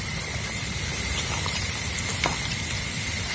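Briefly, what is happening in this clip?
Steady high-pitched insect chirring in the background, with a few faint clicks and taps as a kitchen knife cuts through raw chicken on a banana leaf.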